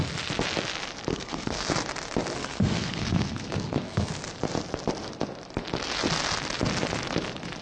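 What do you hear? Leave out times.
Fireworks: a dense, continuous run of firecracker bangs and crackling.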